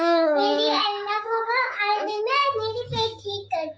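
A young child singing in drawn-out, gliding notes, with a faint low hum underneath.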